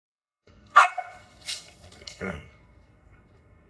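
A dog barks twice: a sharp, loud bark about a second in, with the pitch dropping, and a second bark about a second and a half later.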